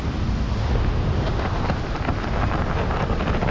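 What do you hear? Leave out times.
Steady wind buffeting the camera microphone as a skydiver descends under an open parachute canopy.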